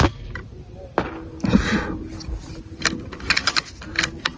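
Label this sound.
air rifle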